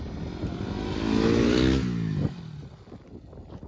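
Motorcycle engine climbing in pitch to a loud peak about one and a half seconds in, then falling away quickly, leaving a quieter low rumble.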